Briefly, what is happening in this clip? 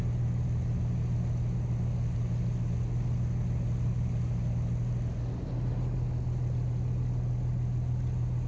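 A boat's engine running steadily while the boat is underway, a loud low drone.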